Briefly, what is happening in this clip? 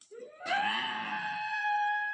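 A woman screaming: three short cries.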